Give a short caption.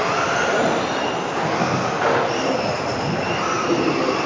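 Several electric RC racing cars running laps together, their motors whining up and down in pitch as they speed up and brake into the corners.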